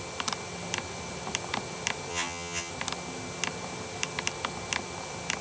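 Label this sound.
computer mouse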